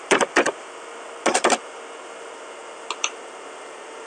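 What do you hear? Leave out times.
Computer keystrokes and mouse clicks.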